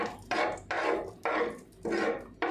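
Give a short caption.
Stirring in a frying pan.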